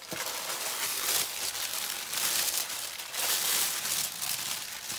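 Thin pink wrapping crinkling and rustling as hands unfold it to uncover the contents, swelling louder several times.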